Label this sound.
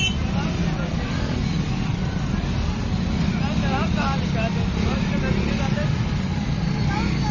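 motorcycle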